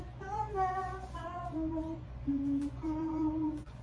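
A woman humming a slow lullaby tune to settle a baby, a string of held notes that mostly step down in pitch, the last note held and cut off near the end.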